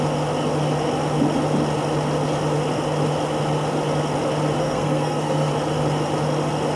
Tascam DR-05. Recorded by me.